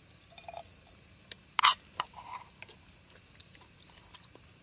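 Metal spoon clinking and scraping against a camp frying pan as cooked vegetables are served: a few light clicks, with one sharper clink about two seconds in.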